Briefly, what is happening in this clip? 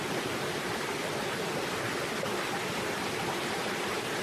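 Steady rushing of a small waterfall and a stream running over rocks.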